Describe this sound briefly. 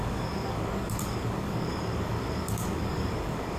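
Computer mouse clicking: about a dozen sharp, separate clicks, some in quick pairs like double-clicks, over a faint steady low hum.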